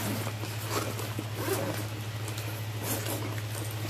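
Zipper of a fabric makeup bag being worked open, with soft rustling of the fabric as it is handled, over a steady low hum.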